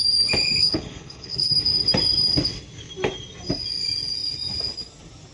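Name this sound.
train wheels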